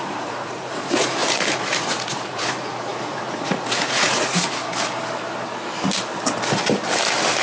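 Crumpled newspaper packing rustling and crackling in irregular handfuls as it is pulled out from around the fish bags in a styrofoam shipping box.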